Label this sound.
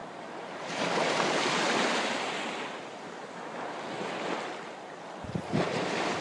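sea waves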